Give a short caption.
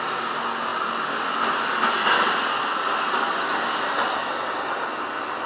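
Street traffic.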